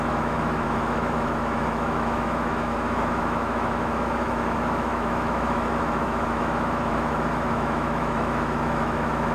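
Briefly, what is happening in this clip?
High-pressure drain jetter's engine-driven pump running steadily with a constant hum, powering the hose fed into the stormwater pipe.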